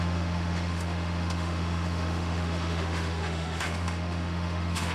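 Compact tractor engine running steadily under load while it drives a PTO post-hole auger boring into rocky clay. A few sharp knocks come near the end.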